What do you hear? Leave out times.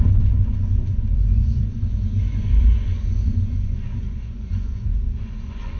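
Diesel engine of a Hitachi ZX280 excavator running under load, heard from inside the cab, with irregular crashes, knocks and scraping as the bucket tears down timber and corrugated-metal roofing.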